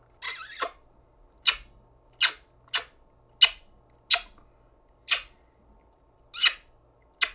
Sound effects > Human sounds and actions
HMNKiss-Blue Snowball Microphone, CU Many Nicholas Judy TDC
human, lips, Blue-Snowball, Blue-brand, kiss